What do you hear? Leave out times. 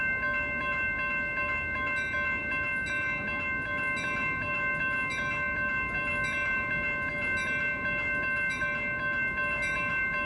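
Railroad grade-crossing warning bell ringing continuously while the crossing is activated, over a low rumble.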